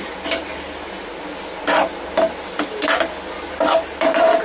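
Spatula scraping and stirring in a non-stick frying pan, working mashed boiled potato into fried onions: short, irregular scrapes and taps against the pan, mostly in the second half.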